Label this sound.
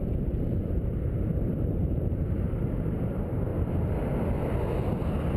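wind noise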